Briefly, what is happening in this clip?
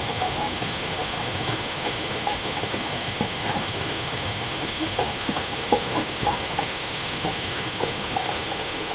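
A faucet runs steadily into a plastic tub that overflows into a stainless steel sink: an even hiss of pouring and splashing water, with a couple of brief ticks.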